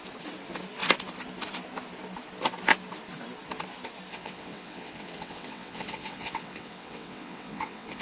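Light metallic clicks and clinks of office-chair assembly hardware being handled, coming in a few short scattered groups over a faint steady hum.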